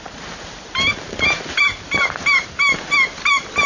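A run of about nine yelps from a hunter's turkey call, evenly spaced at roughly three a second, starting about a second in. It is hen-style yelping used to draw a response from gobblers.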